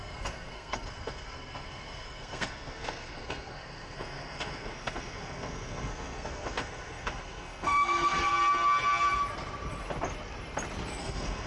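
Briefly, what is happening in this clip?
Nilgiri Mountain Railway toy train running on metre-gauge track, heard from aboard: a steady rumble with the clicks of rail joints.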